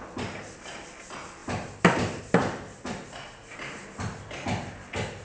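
Hand tapping on a freshly laid 80 × 80 cm granite floor tile: about a dozen sharp knocks, roughly two a second, each with a short ring, a few of them louder.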